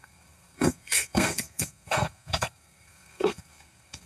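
Non-woven felt damping mat being handled and pressed by hand inside a wooden speaker cabinet: a quick run of short rustling scrapes about a second in, then one more near the end.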